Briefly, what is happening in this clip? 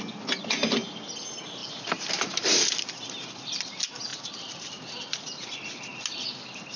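Irregular metallic clicks, clinks and knocks of a Toyota Yaris rear drum brake's shoes, return springs and hold-down hardware being handled and fitted onto the backing plate.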